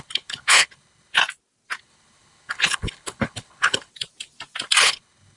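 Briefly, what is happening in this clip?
Diamond painting pen pressing round plastic drills onto the sticky canvas one at a time.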